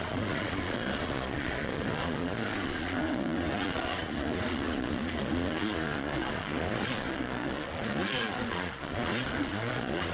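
Enduro motorcycle engine, heard from on the bike, revving up and down over and over with short throttle blips as it rides down stone staircases.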